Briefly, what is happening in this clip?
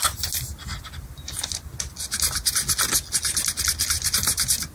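A pen-style scratch brush scrubbing the wheel treads of an upside-down Tyco HO-scale locomotive to clean grime off them.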